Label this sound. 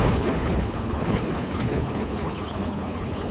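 wheel loader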